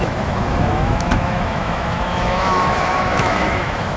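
Wind rumbling on the microphone, with a faint engine drone from a passing vehicle that swells and fades in the middle. A single soft knock comes near the end.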